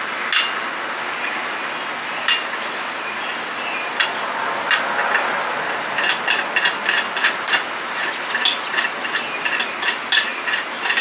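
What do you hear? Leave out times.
Small metal clicks and clinks from a Crovel shovel's steel parts as a spare point is handled and fitted onto the handle.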